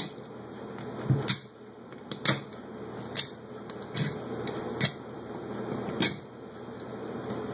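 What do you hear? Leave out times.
Metal carburetor parts and a screwdriver clicking and clinking while a Holley 600 carburetor's fuel bowl is taken apart by hand: irregular sharp taps.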